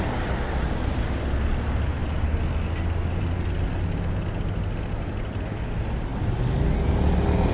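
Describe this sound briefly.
Road traffic.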